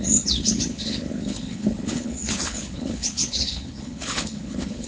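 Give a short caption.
Small birds chirping, short high calls scattered throughout, over a steady low rumble.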